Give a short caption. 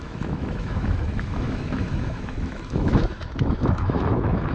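Wind buffeting the camera microphone over the rumble of mountain bike tyres rolling on a rough dirt trail.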